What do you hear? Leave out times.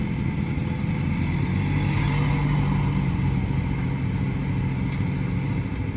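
Sport motorcycle engines idling steadily, with bikes rolling slowly in and stopping close by.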